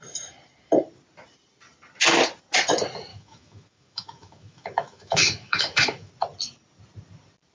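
Metal hand tools clicking and clacking against a Bosch car alternator's rear end housing held in a vise: scattered short clicks, the loudest a little over two seconds in, and a quick run of them around five to six seconds in.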